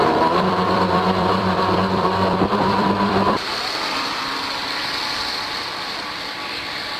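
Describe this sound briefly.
The twin electric motors of an RC speedboat whining at speed, with the whine dropping off and coming back abruptly several times as the throttle changes.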